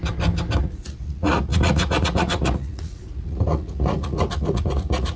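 Coin scratching the latex coating off a Cash Bolt scratch card, in runs of quick rasping strokes with a short pause about two and a half seconds in.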